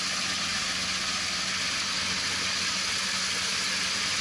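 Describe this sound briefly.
Kubota ANR460 combine harvester running steadily at close range while harvesting lodged rice: a steady diesel engine hum under the loud, even rush of its cutting and threshing machinery.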